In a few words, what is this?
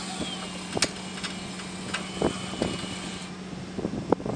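winch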